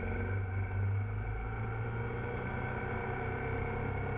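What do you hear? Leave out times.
Ducati Multistrada motorcycle engine running at a steady cruising pitch under wind rumble.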